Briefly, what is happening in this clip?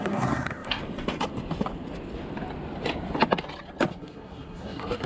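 Skateboard wheels rolling on concrete, with repeated sharp clacks of boards hitting the ground.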